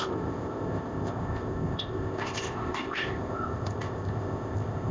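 Several short sharp clicks and taps, the loudest about a quarter second in and a few close together around the middle, over a low steady hum.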